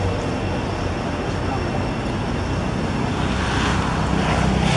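Steady outdoor background noise, a continuous low rumble and hiss, swelling a little about three and a half seconds in.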